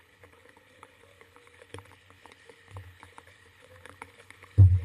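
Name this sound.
bicycle riding noise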